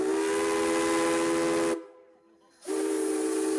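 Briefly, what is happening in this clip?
Steam whistle on a small steam locomotive blowing a chord of several notes.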